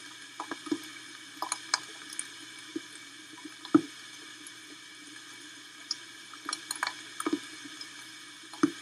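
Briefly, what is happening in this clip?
Rain dripping onto the nest camera in a storm: irregular sharp drips and taps.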